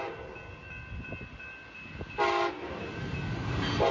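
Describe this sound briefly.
Passenger train sounding its horn in several blasts as it approaches and passes a grade crossing.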